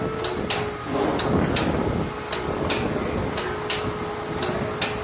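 Sharp metallic clinks of hand tools on steel, coming irregularly about two a second, over a steady faint hum from the Abrams tank's engine compartment.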